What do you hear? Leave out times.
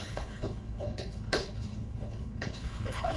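Metal forks clicking and scraping against a plate while twirling up spaghetti.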